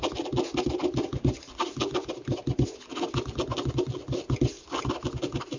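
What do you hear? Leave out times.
Ballpoint pen writing on grid paper: a faint, quick, irregular run of short scratching strokes as letters are drawn.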